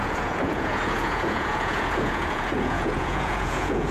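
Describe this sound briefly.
Heavy diesel trucks running slowly across a railway level crossing in dense traffic.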